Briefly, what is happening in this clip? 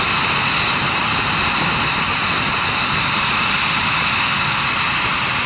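F-22 Raptor's twin Pratt & Whitney F119 turbofan engines idling on the ramp: a steady rushing jet noise with a high whine.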